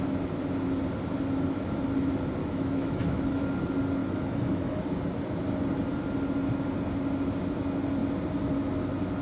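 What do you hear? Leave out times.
Electric S-Bahn commuter train running steadily between stations, heard from inside the driver's cab.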